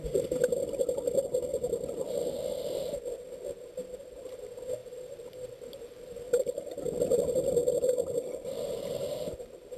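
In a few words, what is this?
diver breathing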